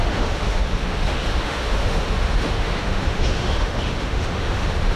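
Steady rush of waves and spray mixed with the low drone of a center-console boat's engines running at speed through chop, with wind buffeting the microphone.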